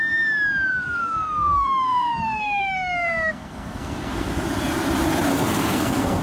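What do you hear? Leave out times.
Fire truck siren wailing as it approaches.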